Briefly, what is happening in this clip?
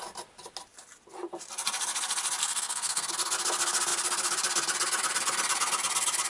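Toothbrush scrubbing the weathered apple-wood handle of a hand saw in quick scratchy strokes.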